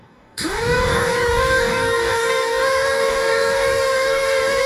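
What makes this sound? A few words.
drone motors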